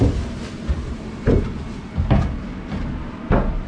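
A few irregular knocks and thumps, four in all, over a low steady rumble, like handling or footfalls on the boat's fibreglass interior.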